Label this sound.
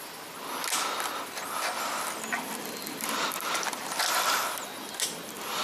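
fish splashing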